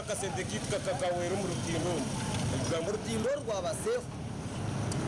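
A man speaking over steady road traffic noise. His voice stops a little before the end.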